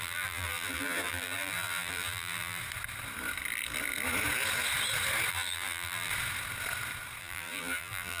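Yamaha YZ250 two-stroke motocross engine revving up and down under load as the bike is ridden, heard from a helmet camera with wind rushing over the microphone.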